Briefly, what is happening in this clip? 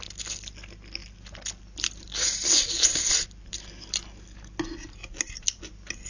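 Close-up mukbang eating sounds of spicy instant ramen noodles.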